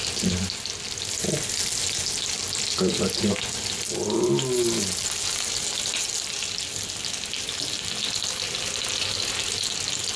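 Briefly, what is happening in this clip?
Pieces of flour-dredged meat frying in bacon grease in a cast-iron skillet: a steady sizzle dotted with many small crackling pops.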